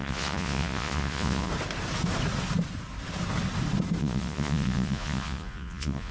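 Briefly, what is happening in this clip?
Wind buffeting the microphone: an uneven low rumble that swells and dips in gusts, with a couple of sharp clicks.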